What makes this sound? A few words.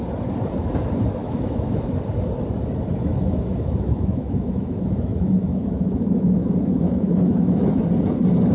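car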